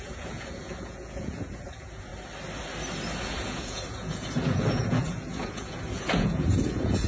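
Diesel engine of heavy earthmoving machinery running steadily. It grows louder about four and a half seconds in, and there is a sharp metallic clank about a second before the end.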